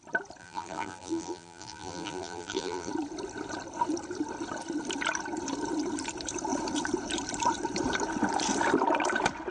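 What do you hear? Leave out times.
Water rushing and gurgling past an underwater camera beside a sailing Hobie Cat catamaran's hull, heard from below the surface.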